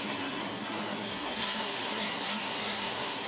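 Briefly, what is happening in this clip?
Railway track-tamping machine running steadily, a constant engine hum.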